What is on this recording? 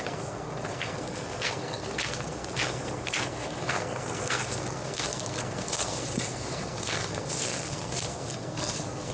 20220215.walking.under.02
Noise of footsteps along a dirt road, with helicopter overheading. Matched Stereo Pair (Clippy XLR, by FEL Communications Ltd) into Sound Devices Mixpre-3
aircraft, army, engine, field-recording, footsteps, gravel, helicopter, military, walking, war